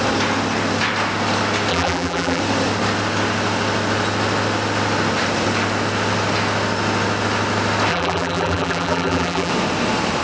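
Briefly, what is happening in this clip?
Engine of a Menck M154 cable excavator running steadily close by, with a strong low hum whose note shifts as the clamshell grab is worked.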